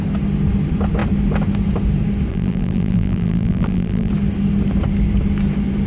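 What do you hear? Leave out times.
Cabin sound of a Boeing 737-900 taxiing: its CFM56-7B engines at idle thrust giving a steady low hum over a rumble, with scattered faint clicks and knocks.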